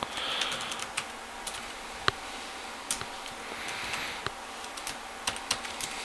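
Computer keyboard being typed on: irregular, scattered key clicks over a steady background hiss.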